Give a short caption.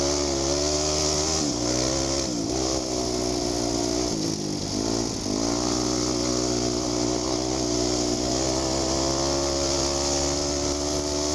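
Sport ATV engine at high revs, its pitch climbing and dropping again and again as the rider works the throttle and shifts on a fast dirt track, over a steady high hiss.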